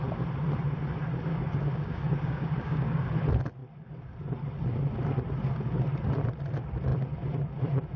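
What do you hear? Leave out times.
Wind rushing over the microphone of a camera on a road bike riding at about 20 mph, a steady loud rumbling roar mixed with tyre and road noise.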